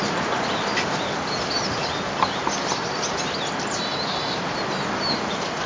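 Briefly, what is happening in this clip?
Small birds chirping and twittering in many short high calls and trills, over a steady background hiss of outdoor noise.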